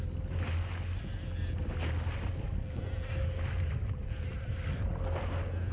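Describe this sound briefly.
Jet ski engine running steadily under way, with wind buffeting the microphone and water splashing against the hull.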